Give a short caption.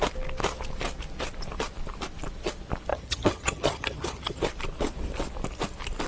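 Close-miked chewing of a mouthful of rice soaked in spicy seafood ramyeon broth.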